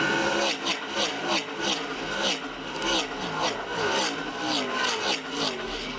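A pack of NASCAR K&N Pro Series West stock cars with V8 engines passes close by. Engine notes rise and fall in quick succession, two or three a second, as car after car goes by.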